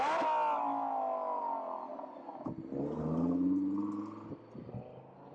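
Car engine revving hard: it starts suddenly, its pitch shoots up and then sinks away over about two seconds. A second rev comes about two and a half seconds in, rising and falling more slowly.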